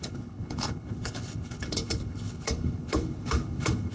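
Repeated sharp metal-on-metal taps. They are faint and scattered at first, then from a little past halfway they come louder and evenly at about three a second: a bearing race being tapped into the Dana 35 differential housing with trial shims behind it.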